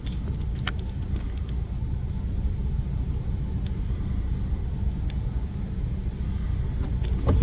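Vehicle engine idling, a steady low rumble, with a couple of soft thumps near the end.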